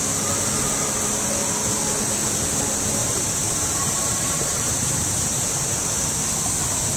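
Insects droning at a steady high pitch without a break, over a low background rumble. A faint low hum fades out about halfway through.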